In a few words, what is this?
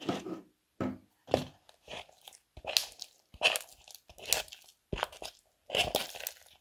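slime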